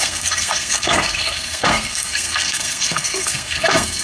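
Wooden spatula stirring ground coconut paste into curry gravy in a stainless steel pot, with a few short scrapes and knocks of the spatula against the pot.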